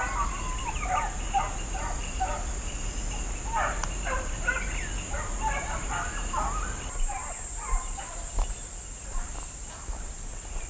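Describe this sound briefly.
A pack of hunting hounds baying in the distance while on the trail of a peccary, many short scattered cries overlapping.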